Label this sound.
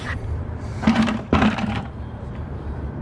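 metal railing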